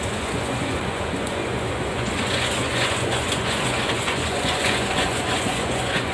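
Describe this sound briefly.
Aloo paratha frying on a hot iron tawa: a steady light sizzle.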